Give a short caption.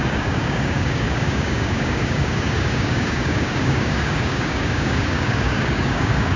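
Large waterfall and the churning floodwater below it rushing steadily: the river is in flood and rising fast.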